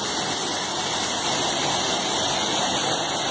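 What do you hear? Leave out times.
Steady rush of water pouring over a concrete stepped spillway weir on a river running full after rains.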